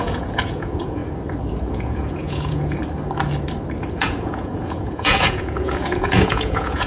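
A stainless-steel ladle stirring vegetable soup in a stone-coated pot, knocking sharply against the pot about five times, loudest near the end. In between, broth trickles back from the ladle into the pot.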